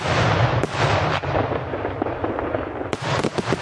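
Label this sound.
fireworks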